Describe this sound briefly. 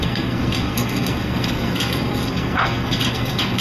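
Small clicks and taps of animals moving on a wire pet cage, over a steady low hum.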